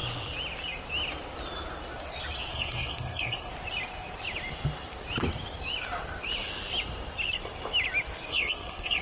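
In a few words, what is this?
bird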